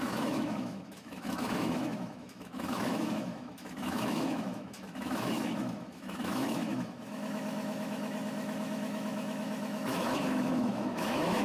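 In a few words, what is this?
diesel engine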